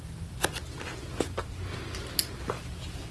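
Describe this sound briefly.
Packaging being opened and handled: scattered clicks and taps with short bursts of tearing and crinkling, over a low steady hum.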